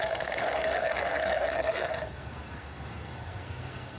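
A long slurp through a drinking straw from a large soda cup, stopping about two seconds in, followed by faint street background.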